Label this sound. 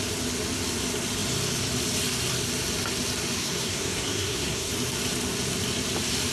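frying food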